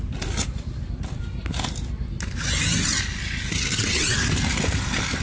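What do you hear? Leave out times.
Small plastic toy monster trucks and toy planes being handled and pushed across a concrete floor: scattered plastic clicks and knocks.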